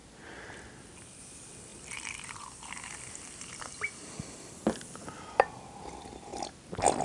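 Peach soda poured from a glass bottle into a cup, with a faint high fizzing hiss, then a light knock as the bottle is set down on the table, and drinking sounds near the end.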